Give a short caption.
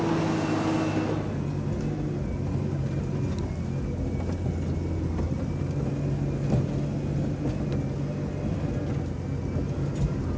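Vehicle engine running steadily under load on a rough dirt climb, heard from inside the cab, with a faint high whine alongside.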